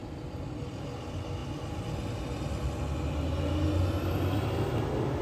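Low, steady rumble of road traffic from the street below, with a motor-vehicle engine hum that swells gradually about halfway through.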